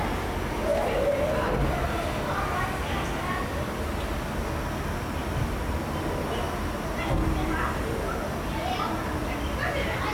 R. Ipanema - Mooca, São Paulo - SP, Brasil - EXTERNA- CAPTAÇÃO APS UAM 2019
Captação de áudio interna para cena. Trabalho APS - Disciplina Captação e edição de áudio 2019/1